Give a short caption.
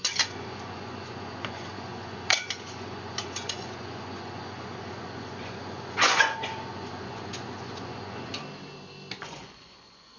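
Metal spatula tapping and scoring a frozen sheet of ice cream on a rolled-ice-cream cold plate: scattered sharp clicks and knocks.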